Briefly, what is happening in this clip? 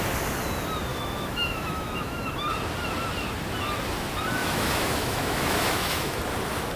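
Ocean surf washing against coastal rocks, a steady rushing of waves that swells and eases slightly.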